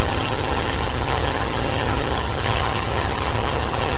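Onan diesel generator running steadily just after a cold start, still warming up.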